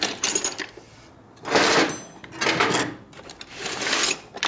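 Rummaging through a toolbox: metal hand tools clattering and clinking in several bursts.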